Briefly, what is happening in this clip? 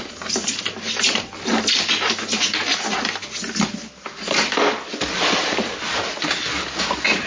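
Irregular rustling, scraping and light clicks of a fish finder power cable being worked through a hole in a boat's console by hand.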